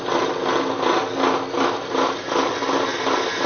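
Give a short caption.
Bench drill press running, its 20 mm Forstner bit boring a flat-bottomed hole into a block of solid wood: a steady motor tone with a fast, even pulsing from the cut.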